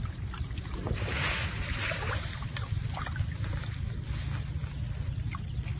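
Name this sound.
mud handling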